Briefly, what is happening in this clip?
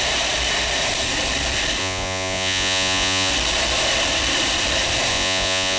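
Riding noise from a moving motorcycle: wind rushing and buffeting over the camera's microphone, with engine and road noise underneath.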